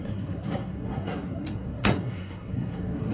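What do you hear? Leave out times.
Elevator doors sliding closed over a steady low hum of the car's machinery.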